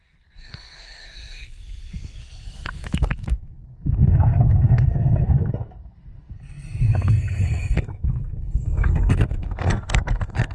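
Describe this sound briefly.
Scuba diving underwater, heard through a camera housing: a low, muffled rumble of water and bubbles.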